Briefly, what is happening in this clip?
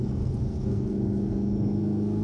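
Onboard sound of a 2014 VW Golf VII R's 2.0-litre turbocharged four-cylinder engine, heard inside the cabin over tyre noise on a wet track.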